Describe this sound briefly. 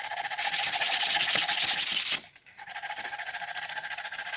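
Sandpaper rubbed by hand over a weathered wooden lantern frame in quick back-and-forth strokes.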